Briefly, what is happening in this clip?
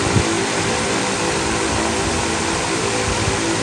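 Steady hum and hiss of room background noise, with a few faint, soft knocks and rustles as an electric iron is pressed and moved over a fabric sleeve piece.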